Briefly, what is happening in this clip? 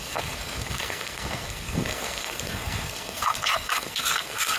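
Steady rain.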